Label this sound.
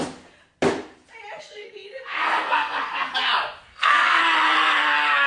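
screaming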